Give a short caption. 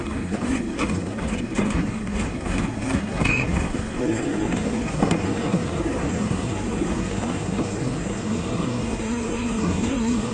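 Diesel engine of a CASE 851EX backhoe loader running as it digs soil and loads it into a tractor trolley.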